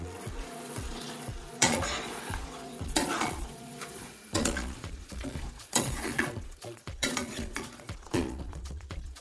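A spoon stirring fried chicken pieces into a simmering mango stew in a metal pot, scraping against the pot in about six separate strokes over a steady sizzle.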